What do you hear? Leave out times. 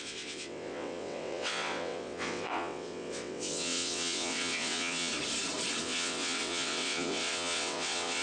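Red-hot forged steel axe head being quenched.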